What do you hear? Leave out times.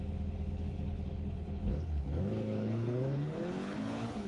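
1955 VW Beetle's air-cooled flat-four engine heard from inside the car: idling.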